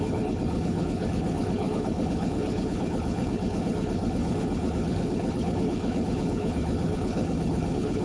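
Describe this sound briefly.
Audi Coupe GT's 2.2-litre KV five-cylinder engine running loud and steady on its first start after a full strip-down and rebuild, with no exhaust system fitted.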